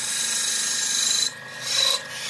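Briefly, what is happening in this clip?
Wood lathe running with a steady whine.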